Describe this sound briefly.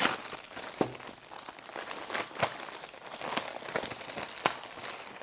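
Clear plastic film crinkling and crackling as it is peeled off and crumpled around a hard carry case, in irregular bursts with sharp crackles.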